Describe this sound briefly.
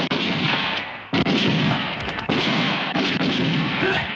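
Movie-soundtrack gunfire.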